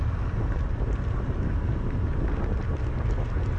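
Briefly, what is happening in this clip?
Snowmobile running steadily at speed, its engine and track noise mixed with heavy wind buffeting on the microphone, most of the sound a constant low rush.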